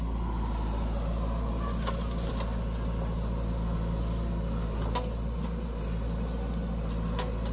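Heavy diesel engine running steadily at a constant speed, with a few scattered light knocks over it.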